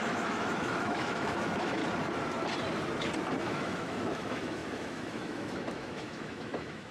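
New York City Transit Authority subway car 6688 rolling past and pulling away, its wheels rumbling on the track with scattered sharp clicks over the rail joints. The sound fades steadily as the car moves off.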